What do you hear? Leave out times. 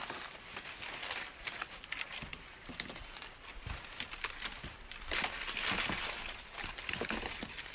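Steady high-pitched insect drone from crickets or cicadas.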